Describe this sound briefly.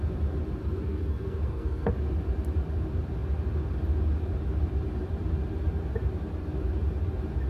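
Steady low background hum.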